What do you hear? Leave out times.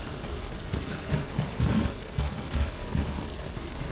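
Plastic electrical box extension ring being handled and pushed into an outlet box by hand: scattered light clicks and knocks of plastic on plastic.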